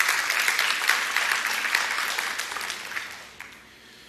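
Congregation applauding, the clapping dying away about two and a half seconds in.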